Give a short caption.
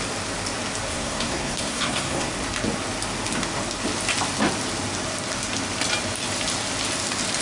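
Flour-coated chicken pieces shallow-frying in oil in a nonstick frying pan.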